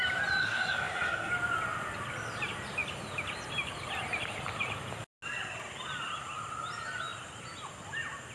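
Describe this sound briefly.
Birds calling faintly, many short repeated calls overlapping.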